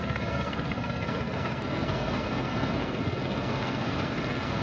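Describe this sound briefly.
General Motors MEG-11 diesel locomotive hauling a container train across a steel truss bridge.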